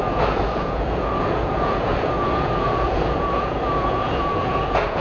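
Toronto subway train running through a tunnel: a steady rumble with a whine that wavers up and down about twice a second. A sharp click sounds about half a second in and another near the end.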